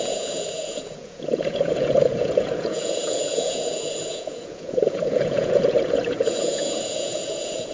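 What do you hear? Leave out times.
Scuba diver breathing through a regulator underwater, heard through an underwater camera housing.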